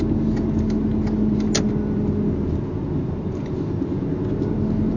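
A car being driven, heard from inside the cabin: a steady low engine and road rumble with a faint hum, and a single sharp click about one and a half seconds in.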